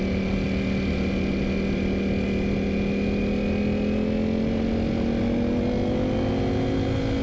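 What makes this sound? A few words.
motorcycle engine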